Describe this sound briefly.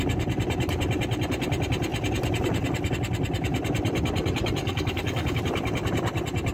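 A fishing boat's engine running steadily, a loud, even drone with no change in pace.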